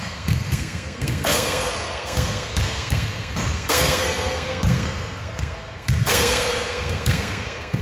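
Basketballs bouncing on a court floor in a large sports hall: a run of dull thuds, with three sharper bangs that each ring briefly.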